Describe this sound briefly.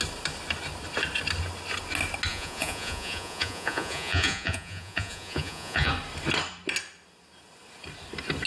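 Hand tools and small parts clicking, tapping and scraping against a chainsaw's housing during hand assembly, in irregular sharp knocks.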